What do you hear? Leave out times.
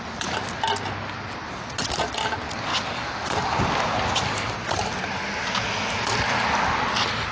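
Handling noise from a phone carried close against clothing.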